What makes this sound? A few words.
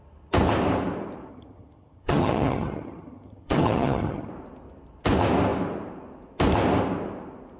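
pistol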